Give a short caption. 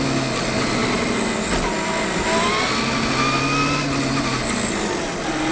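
Traxxas E-Maxx electric RC monster truck's motor and drivetrain whining, the pitch rising and falling again and again with the throttle over a steady rushing noise.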